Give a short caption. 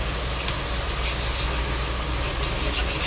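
Cotton swab scrubbing inside a hard rubber fountain pen barrel: faint, rapid scratchy rubbing in two spells.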